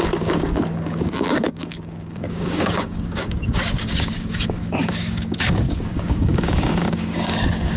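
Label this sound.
tackle box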